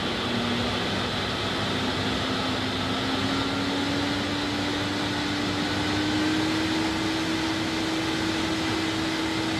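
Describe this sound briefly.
Hoover Sensotronic System 3 vacuum cleaner motor running, its speed stepped up from the remote-control handle from setting one to the full 1000-watt setting 5.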